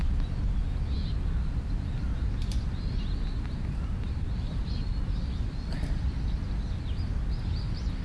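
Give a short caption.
Small birds chirping.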